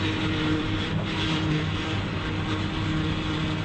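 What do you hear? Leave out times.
Ford TW20 tractor's six-cylinder turbo diesel running steadily under load as it drives a Taarup forage harvester. The harvester's cutter and blower whir continuously as they chop grass and blow it out of the spout.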